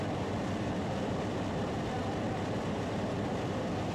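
Light aircraft in flight: steady engine drone and rushing air.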